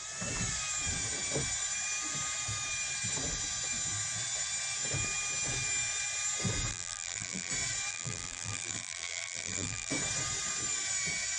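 Electric fishing reel's motor whining steadily as it winches in line against a hooked fish, its pitch dipping slightly now and then under the strain.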